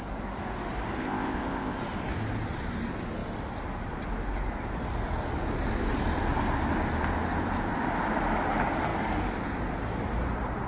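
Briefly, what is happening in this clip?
Road traffic noise.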